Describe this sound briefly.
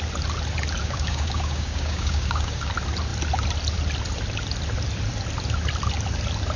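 Shallow rocky creek trickling over stones: a steady babble of running water full of small splashes and gurgles, with a low steady rumble underneath.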